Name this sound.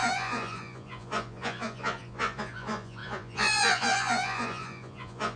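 rooster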